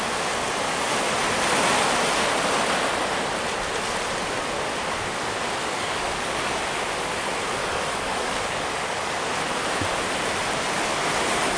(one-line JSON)
{"title": "東河村, Donghe Township - Sound of the waves", "date": "2014-09-06 12:59:00", "description": "Sound of the waves, Rocky shore, Very hot weather\nZoom H2n MS+ XY", "latitude": "22.96", "longitude": "121.30", "altitude": "5", "timezone": "Asia/Taipei"}